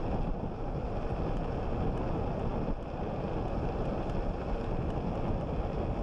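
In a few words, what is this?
electric scooter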